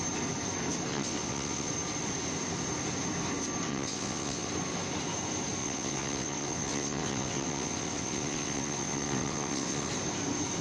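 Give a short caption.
Roller-fed plywood processing machine and its electric motor running steadily and loudly, with a constant high whine over a rumbling clatter, as sheets pass through.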